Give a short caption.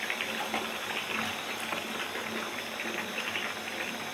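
Bathtub tap running steadily, water pouring and splashing into shallow foamy water in the tub, with a dense fizz of small crackles.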